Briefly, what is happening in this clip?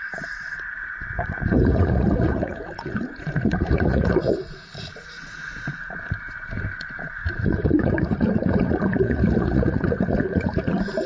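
Underwater sound of scuba diving.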